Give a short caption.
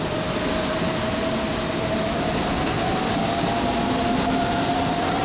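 Keikyu 600-series electric train pulling away from a station platform, its traction motors whining in a pitch that rises slowly as it gathers speed.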